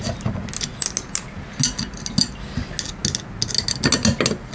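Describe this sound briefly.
Irregular metallic clinks, clicks and short scrapes of aluminium plates, small screws and a screwdriver being handled and worked while a 3D printer kit frame is put together.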